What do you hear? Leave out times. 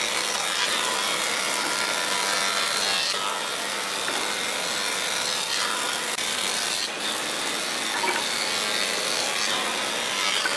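Thickness planer running while boards are fed through it, its cutterhead planing the wood with a steady noise.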